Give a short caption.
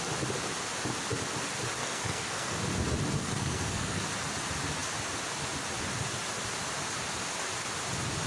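Heavy rain pouring down steadily.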